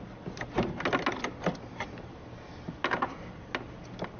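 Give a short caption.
Hands working wires and blue crimp connectors loose inside a plastic switch housing.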